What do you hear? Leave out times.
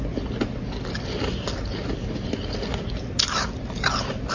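Blender-crushed powdery ice being bitten and chewed close to the microphone.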